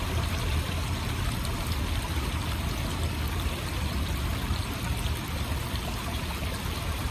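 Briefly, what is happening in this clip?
Steady rush of flowing river water.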